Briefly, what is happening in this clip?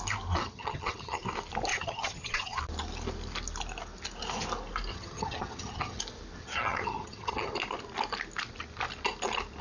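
Close-miked eating.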